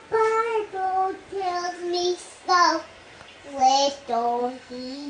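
A young child singing a slow tune in a high voice, about ten held notes with short breaks between them and a pause about halfway through, the notes lower toward the end.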